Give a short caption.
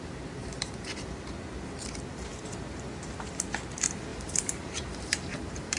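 Scattered sharp clicks and light taps of a smartphone, a plastic applicator card and protective film being handled and set down on a tabletop.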